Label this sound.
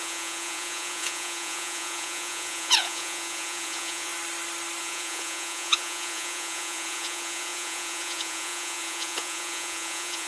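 background hum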